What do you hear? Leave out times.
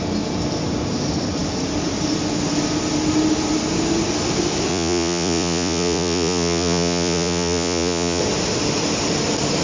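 MTR M-Train electric subway car heard from inside.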